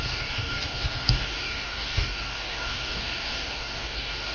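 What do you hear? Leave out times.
Computer keyboard typing in irregular runs of keystrokes.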